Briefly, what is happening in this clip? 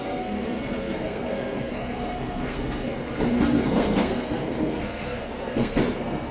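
Train wheels running over the tracks through station pointwork, with steady rail noise and a high wheel squeal.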